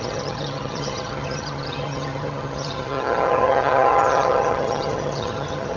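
Diesel locomotive air horn sounding one blast of about a second and a half, a little over two and a half seconds in, from a train approaching the crossing. Birds chirp throughout.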